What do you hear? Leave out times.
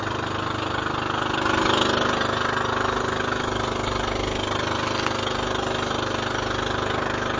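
Outrigger motorboat's (bangka's) inboard engine running steadily under way, with the rush of sea water along the hull.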